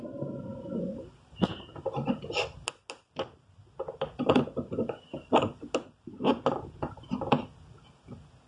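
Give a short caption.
Irregular small clicks and taps of fingers handling a disassembled Nokia 6600 Slide phone, pressing its screen connector and ribbon cable.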